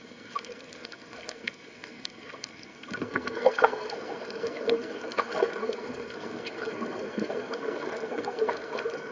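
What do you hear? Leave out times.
Underwater sound picked up through a camera's waterproof housing.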